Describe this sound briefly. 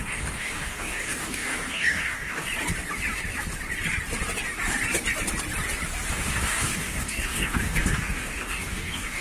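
A large flock of white broiler chickens clucking and peeping all at once, a dense, continuous chatter of many overlapping short calls.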